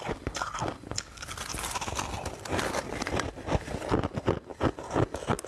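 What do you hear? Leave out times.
Close-miked crunching and chewing of powdery freezer frost, a dense run of crisp crackles from the mouth, with a spoon scraping and scooping frost from a steel bowl.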